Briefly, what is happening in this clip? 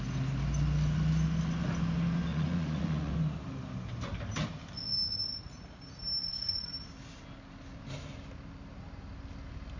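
Freightliner M2 rear-load garbage truck's diesel engine idling.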